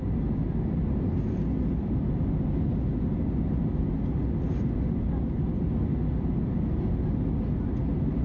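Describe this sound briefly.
Steady low rumble of a moving vehicle, unchanging throughout.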